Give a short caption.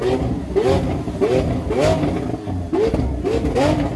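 Lamborghini Aventador's V12 running at a standstill, its exhaust note rising in short revs again and again, with a crowd chattering.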